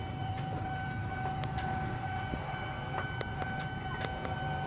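Railway level-crossing warning alarm sounding one unbroken steady tone over a low rumble, with a few faint clicks.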